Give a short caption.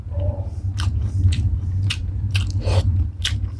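Chewing and wet mouth sounds of a person eating rice with dal and curry by hand, with many small irregular clicks and squelches, over a steady low hum.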